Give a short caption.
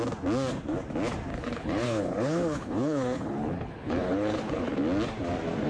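2017 KTM 250 XC-W's single-cylinder two-stroke engine under hard riding, its pitch rising and falling over and over as the throttle is opened and chopped and the gears are run.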